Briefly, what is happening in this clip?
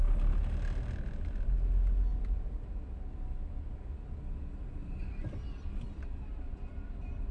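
Steady low rumble of engine and road noise heard inside the cabin of a moving car.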